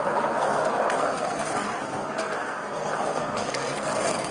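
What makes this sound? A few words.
skateboard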